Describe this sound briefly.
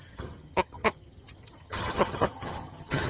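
Chickens clucking in short calls.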